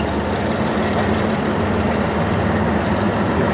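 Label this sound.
diesel locomotive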